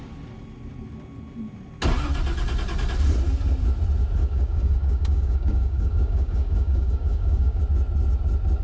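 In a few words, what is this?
car engine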